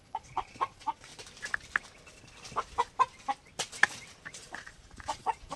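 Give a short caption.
Chickens, hens and a rooster, clucking in quick runs of short notes, with scattered sharp clicks among them.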